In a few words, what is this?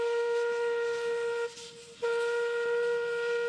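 steam whistle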